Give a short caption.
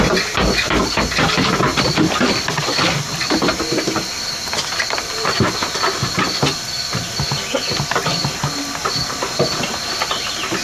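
Raccoons scuffling with a basketball on a wooden porch deck: claws scrabbling and the ball knocking against the boards.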